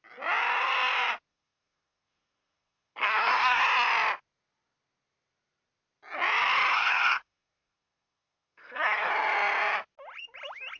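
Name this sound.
animal calls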